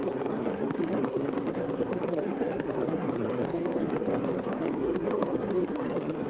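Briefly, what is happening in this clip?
Professional fireworks display: a dense, continuous barrage of rapid bangs from shells and launches.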